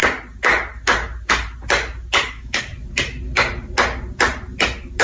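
Steady clicks of a table-tennis ball in a back-and-forth rally, each a short sharp click with a brief ring, about two and a half a second.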